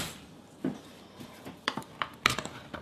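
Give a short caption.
Kitchenware being handled on a wooden cutting board.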